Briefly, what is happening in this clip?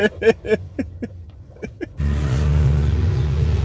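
Men laughing in short repeated bursts.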